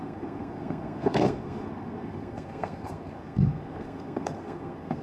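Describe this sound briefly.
A cardboard smartphone retail box being opened by hand: the lid is lifted off and the two parts are set down, giving a few knocks and taps.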